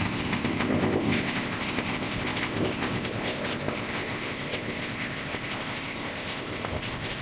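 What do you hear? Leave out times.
HO-scale model goods train running on the layout track.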